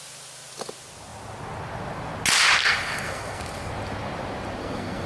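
A single sharp shot from a .22 rimfire rifle about two seconds in, with a brief tail as it dies away. A couple of faint clicks come about half a second in.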